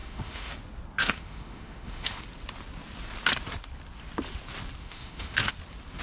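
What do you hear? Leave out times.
Garden spade digging into and turning a compost heap.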